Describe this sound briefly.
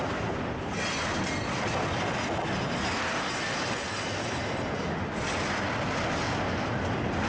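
An intermodal freight train's cars, loaded with highway trailers and containers, rolling steadily past close by: a continuous rush and clatter of steel wheels on rail that never lets up.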